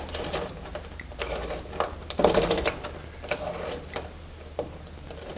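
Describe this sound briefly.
Irregular clicks, taps and short scrapes of hands, stiff copper wire and a tool working against a screw terminal block in an electrical panel, as a wire is fitted and its terminal screw tightened.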